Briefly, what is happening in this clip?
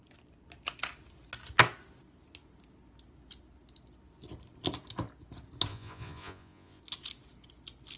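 Oyster knife scraping and prying at brittle-shelled Virginia Eastern Shore oysters: a run of irregular sharp clicks, cracks and short scrapes of knife on shell and shell chipping.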